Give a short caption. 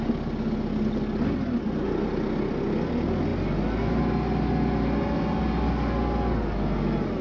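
Kubota M6060 farm tractor's diesel engine running steadily.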